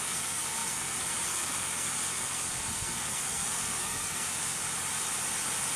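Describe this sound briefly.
Hook-lift truck's diesel engine running under load as the hydraulic hook arm pulls a waste container onto the chassis.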